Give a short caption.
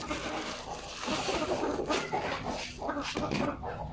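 Aseel chickens clucking and calling in a wire-mesh coop.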